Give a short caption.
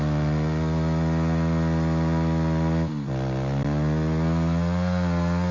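Small pit bike engine revved hard and held high, its pitch dipping and climbing back several times, while the bike is held in place and its rear tyre spins on the pavement in a stationary burnout.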